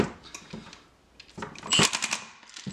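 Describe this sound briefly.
Cordless Milwaukee impact wrench hammering in repeated short bursts on a stuck 27 mm fitting of a rusted air-brake antifreeze pump body, trying to break it loose.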